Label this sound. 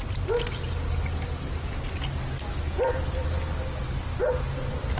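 animal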